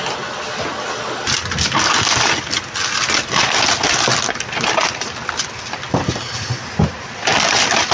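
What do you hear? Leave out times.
Paper shopping bag and plastic snack packets rustling and crinkling in repeated bursts as they are handled and unpacked.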